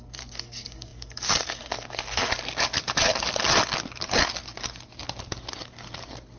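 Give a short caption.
Foil wrapper of a trading card pack being torn open and crinkled.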